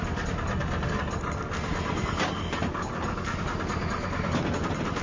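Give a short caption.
Boat engine idling steadily.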